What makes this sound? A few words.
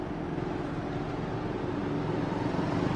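engine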